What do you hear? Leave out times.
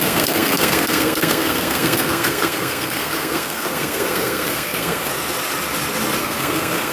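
Märklin model train with its V160 diesel locomotive running on the track.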